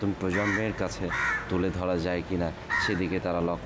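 A man talking in Bengali, with a crow cawing behind his voice.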